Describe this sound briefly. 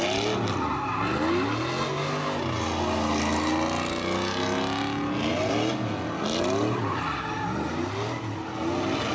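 Vehicle engine revved hard.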